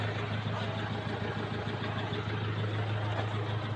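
A vehicle engine idling with a steady low hum under a constant noisy background.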